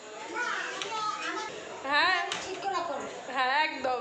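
Voices talking in a room, with overlapping, fairly high-pitched speech and a brief lull at the start.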